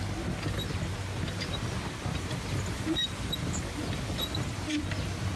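A small motorboat's engine running steadily as a low drone, with a single sharp knock about four and a half seconds in.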